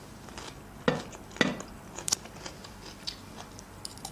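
Close-miked eating sounds of someone chewing dolma, stuffed grape leaves: wet mouth clicks and smacks, with a few sharper clicks a little over a second, about one and a half seconds and just over two seconds in.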